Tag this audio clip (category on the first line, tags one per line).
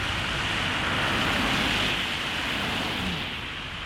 Sound effects > Vehicles
field-recording
car
drive
automobile
rainy
vehicle